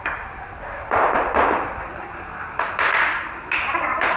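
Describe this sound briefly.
Wooden floor planks being knocked into place with a tapping block: sharp separate taps in small irregular groups.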